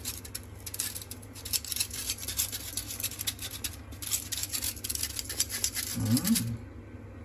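Small metal mesh strainer being shaken and tapped to sift icing sugar, a rapid run of light scratchy ticks. A short hum from a person comes near the end.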